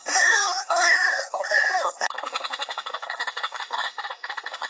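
White-breasted waterhen calls from a lure-call recording: a repeated 'kruak' call about two to three times a second. About halfway the calls break off sharply into a fast rattling chatter, and the repeated calls come back near the end.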